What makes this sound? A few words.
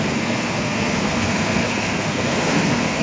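storm wind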